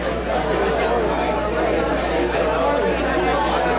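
Hubbub of many people talking at once in pairs and small groups: overlapping conversations, with no single voice standing out.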